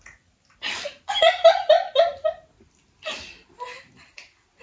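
A person laughing in a run of short bursts, with breathy gasps a little later.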